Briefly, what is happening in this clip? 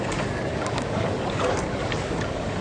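Steady rushing and churning of water in a fish holding tank, with a constant low hum underneath and a few faint clicks.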